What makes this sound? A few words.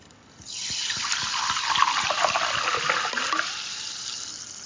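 water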